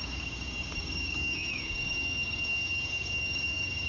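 Insects (crickets or cicadas) shrilling with a steady high tone, while a short falling chirp repeats about every three seconds over a low rumble.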